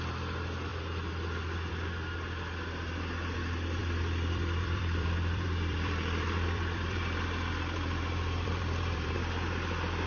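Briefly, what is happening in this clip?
Deutz-Allis 6250 tractor's air-cooled Deutz diesel engine running steadily as the tractor drives with its loader.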